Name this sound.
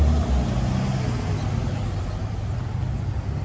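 vehicle engine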